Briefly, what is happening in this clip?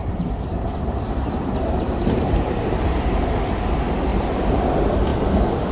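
A two-car MTR Light Rail train rumbles past over the junction's pointwork and curves.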